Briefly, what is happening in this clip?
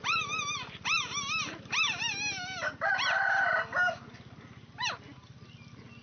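Young puppy crying: a quick string of about a dozen short, high-pitched whines, each rising and falling.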